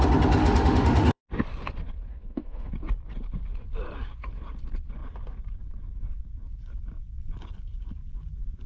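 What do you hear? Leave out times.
A small wooden boat's engine running steadily under way.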